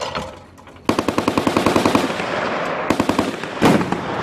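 M2 .50-calibre heavy machine gun fire: a rapid burst about a second in, followed by shorter bursts, the loudest near the end.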